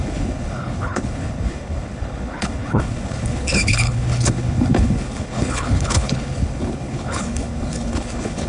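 Packing tape being slit and a cardboard box opened by hand: a few sharp clicks and snaps with some rustling of cardboard. Birds chirp faintly in the background.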